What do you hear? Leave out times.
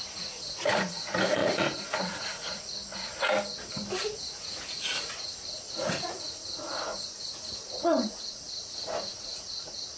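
Insects chirping in a steady, high, rapidly pulsing trill.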